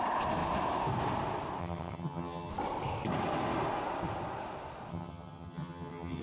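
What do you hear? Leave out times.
Racquetball being played: the ball is struck by racquets and rebounds off the court walls in sharp, echoing smacks.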